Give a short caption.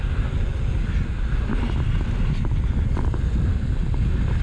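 Wind buffeting the microphone of a mountain biker's action camera during a fast descent on dirt singletrack. Underneath are tyre rumble and the bike rattling and clicking over the ground.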